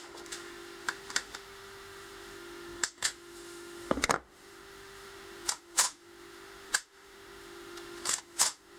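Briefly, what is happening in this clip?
Custom K-CR 22 airsoft bullpup carbine, fed from KJW KC-02 gas magazines, firing semi-automatic: sharp single shots at irregular intervals.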